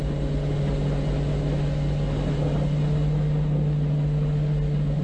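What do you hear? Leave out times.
Steady low drone of twin turboprop engines and propellers heard inside the cockpit of a carrier aircraft on approach, a strong even hum with a few fainter fixed tones above it.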